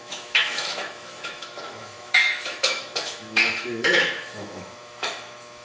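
Irregular metallic clanks and clinks, about six in a few seconds, as steel engine hoist parts and hardware are handled during assembly.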